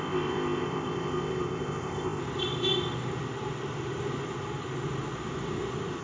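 Steady low rumble of nearby vehicle traffic, with a short high beep like a horn toot about two and a half seconds in.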